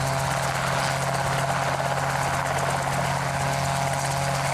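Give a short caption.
RotorWay Exec kit helicopter's piston engine and two-bladed rotor running steadily as it hovers low over the ground, a constant loud drone with no change in pitch.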